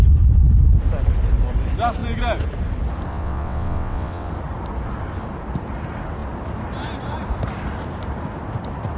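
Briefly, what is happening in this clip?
Outdoor football-training ambience.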